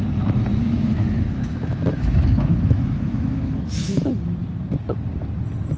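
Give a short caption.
Garbage truck a little way off.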